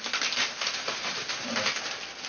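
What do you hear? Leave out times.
Plastic bubble wrap crinkling and crackling as it is cut and pulled open from around a packed item, with dense, irregular sharp crackles throughout.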